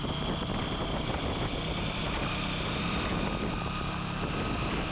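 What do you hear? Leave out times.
Small motorcycle's engine running steadily under way, with wind buffeting the handlebar-mounted camera's microphone.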